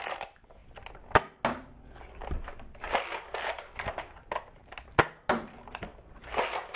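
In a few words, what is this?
toy dart blaster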